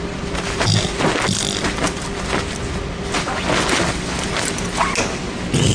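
A series of short, sharp clicks and knocks, irregular and spread out, with a brief rush of noise near the end.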